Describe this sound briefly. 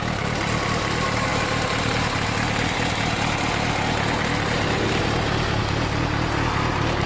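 Kawasaki ZRX400's inline four-cylinder engine idling steadily through a WR'S aftermarket exhaust.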